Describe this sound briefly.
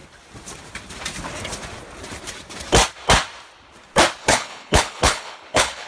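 Pistol shots fired as five quick pairs, ten shots in all.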